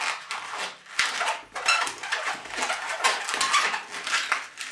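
Latex modelling balloon squeaking and rubbing under the fingers as it is twisted into a large pinch twist at its knot end, in an irregular run of short squeaks.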